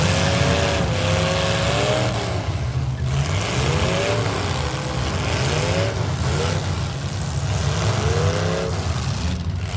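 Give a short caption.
Several demolition derby trucks' engines running and revving hard over a steady low drone, their pitch rising and falling again and again, with a few sharp bangs of vehicles crashing into each other.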